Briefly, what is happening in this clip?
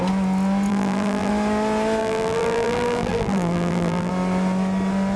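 Race-prepared Mazda MX-5's four-cylinder engine heard from inside the cockpit at racing speed. The revs climb slowly.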